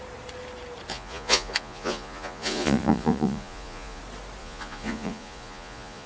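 Irregular clicks and knocks, a scattered run of them followed by a denser cluster about two and a half seconds in and a few weaker ones near the end.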